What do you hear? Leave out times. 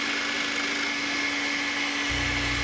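DeWalt DW788 scroll saw running and cutting a thin piece of redheart, together with a shop vacuum drawing the dust off through the Scrollnado tubes.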